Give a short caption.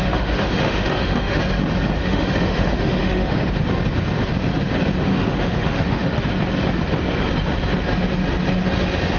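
Freight train cars (tank cars and coal gondolas) rolling steadily past close by: a continuous rumble of steel wheels on rail with rapid clicking as the wheels cross the rail joints.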